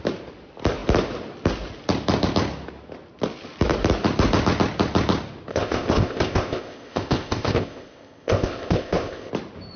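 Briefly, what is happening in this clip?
Consumer fireworks going off: rapid volleys of sharp bangs and cracks in close clusters.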